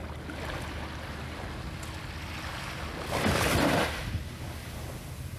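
A small wave washes in and splashes against the shoreline, a rushing splash lasting about a second a little past midway, over steady lapping water and a low steady hum.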